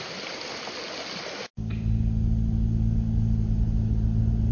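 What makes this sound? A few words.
car engine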